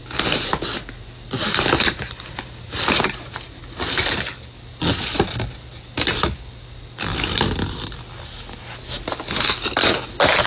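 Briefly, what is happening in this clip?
Paper and plastic packaging crinkling as a Mini Brands surprise capsule is handled.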